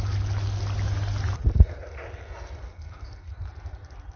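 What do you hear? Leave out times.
Tomato rasa bubbling at the boil in an open pan.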